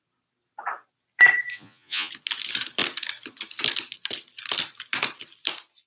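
A sheet of printed photo paper being handled, giving a run of crisp rustles and crackles for about five seconds, led by one sharp click with a brief ring about a second in.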